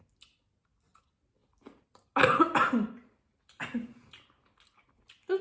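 A person coughs once, loudly, about two seconds in, with a weaker cough or throat-clear about a second later. Faint chewing clicks come before it.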